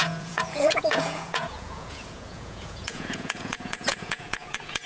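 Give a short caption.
Hand hammer striking a steel bar on an anvil, with sharp metallic ringing blows.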